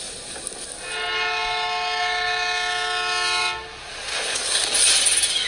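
Locomotive air horn sounding one long steady blast of about three seconds over the rushing noise of a train plowing through deep snow. The rushing swells after the horn stops.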